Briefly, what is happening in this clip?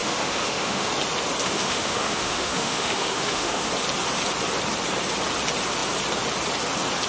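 Steady rain, an even hiss with a few sharper single drops standing out now and then.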